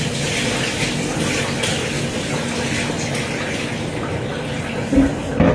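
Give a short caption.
Kitchen tap running into a sink as something is rinsed.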